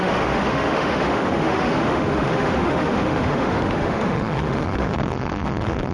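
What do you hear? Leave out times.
Top Fuel dragster heard from inside the cockpit: a loud, unbroken mix of engine and rushing air.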